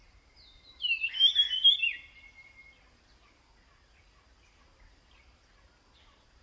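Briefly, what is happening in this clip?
A small forest songbird, the tledekan, singing.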